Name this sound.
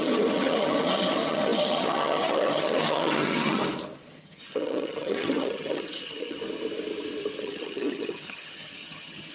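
faucet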